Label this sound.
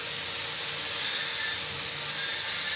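power tool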